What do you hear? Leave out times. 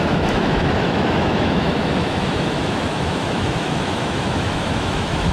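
Steady rushing noise of running river water, with wind buffeting the microphone.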